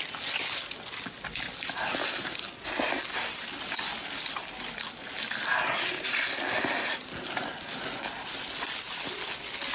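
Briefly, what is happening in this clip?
Close-miked eating of spiced pork ribs: chewing with many short wet smacks and clicks, and meat being pulled apart by hands in plastic gloves.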